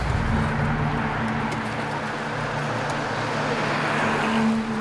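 Motor vehicle engine running steadily with a low hum, joined by the rush of a vehicle passing on the road that swells about three and a half to four and a half seconds in.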